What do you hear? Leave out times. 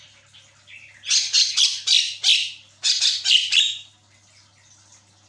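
Javan myna (jalak kebo) calling.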